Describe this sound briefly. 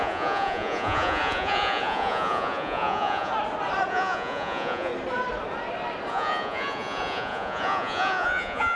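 Crowd of spectators at a boxing bout shouting and chattering, many voices overlapping steadily, with a few low thuds.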